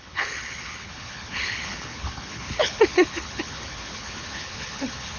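Puppy making a few short whines and grunts, with a quick run of them about three seconds in, over a steady background hiss.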